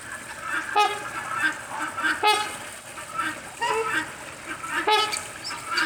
Sound effects > Animals
At Hope Ranch Zoo, resides this trumpeter swan, who sounds off its namesake. This bird was made famous by the book, The Trumpet of the Swan, by E.B. White of Charlotte's Web fame. Other birds, including a whole horde of guineafowl that also were given a standalone sound on the pack, and a ruddy shelduck, which makes fairly similar calls at 0:11. Recorded with an LG Stylus 2022.